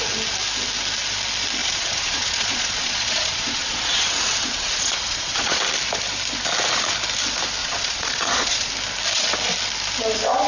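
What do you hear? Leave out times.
Chopped onions sizzling steadily in hot oil in a skillet, with small pops.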